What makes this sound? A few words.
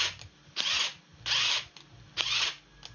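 impact wrench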